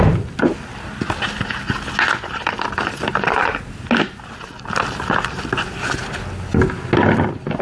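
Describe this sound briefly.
Plastic barber product bottles being picked up, handled and set down on a wooden counter: scattered knocks and clatter.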